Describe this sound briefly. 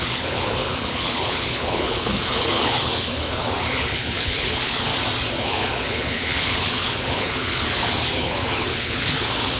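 Steam cleaner hissing as its cloth-covered floor tool is pushed back and forth over tile and grout.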